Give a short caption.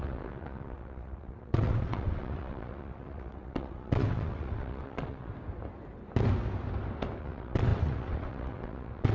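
Aerial firework shells bursting.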